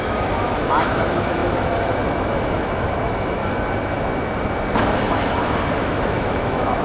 catania airport - gate, checkin
catania airport, gates, ambiance
Catania CT, Italy, 27 October, ~16:00